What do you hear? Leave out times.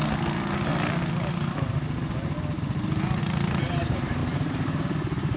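Small single-cylinder cyclekart engines running at a distance, a steady, even engine sound.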